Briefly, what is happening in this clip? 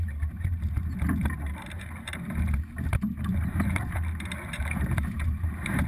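On-board sound of a racing double scull under way: water rushing along the hull, the oars working in their riggers, and wind buffeting the boat-mounted camera's microphone as a steady low rumble.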